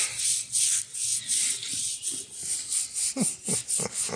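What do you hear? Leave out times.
A hand rubbing and rustling against a Great Dane puppy's short coat close to the microphone, in uneven strokes.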